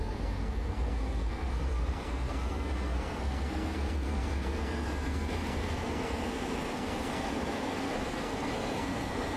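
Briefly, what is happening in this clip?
Inside a Tram 2000 'Pony' Be 2/4 tram car pulling away.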